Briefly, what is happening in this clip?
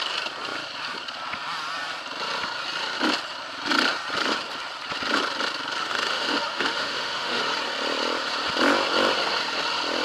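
KTM 350 EXC-F enduro bike's single-cylinder four-stroke engine running under way, its note rising and falling with the throttle, with frequent knocks and rattles from the bike over rough ground.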